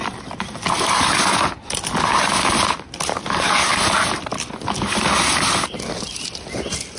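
Crinkling and rustling of something being handled, in a series of bursts about a second long with small clicks between them, quietening near the end.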